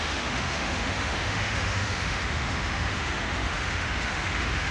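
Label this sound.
rain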